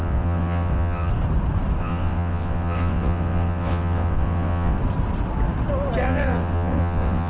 Tamsui River, New Taipei City, Taiwan - Frog calls
Frog calls, Beside the river, traffic sound
Sony PCM D50